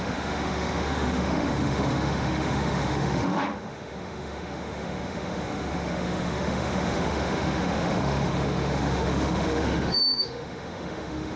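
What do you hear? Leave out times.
Caterpillar M315 wheeled excavator's diesel engine running under hydraulic load as the boom and bucket move and the machine drives, the engine note steady and heavy.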